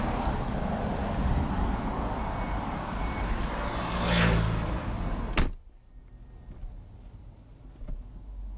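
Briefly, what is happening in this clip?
BMW F90 M5's twin-turbo V8 idling through its Capristo exhaust, a loud, steady deep rumble.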